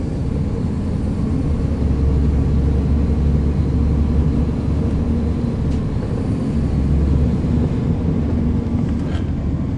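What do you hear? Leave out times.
Caterpillar C13 diesel engine of a NABI 416 transit bus, heard from the rear seats inside the bus: running steadily.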